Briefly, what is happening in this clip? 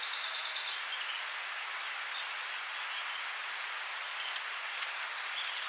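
Tropical night insect chorus: a steady, unbroken high cricket trill over a dense hiss of many insects calling together.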